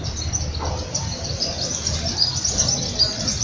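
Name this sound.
birds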